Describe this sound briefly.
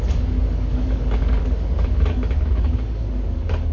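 Scania N230UD Enviro 400 double-decker bus under way, heard from the upper deck: its freshly rebuilt five-cylinder diesel engine running with a steady low rumble. Occasional short clicks and knocks sound over it.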